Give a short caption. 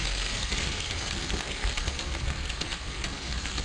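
Steady hiss of the lighter-gas burner firing the boiler of a miniature HO scale live-steam locomotive as its small two-cylinder steam engine runs.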